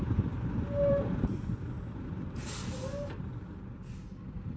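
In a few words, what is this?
bus engine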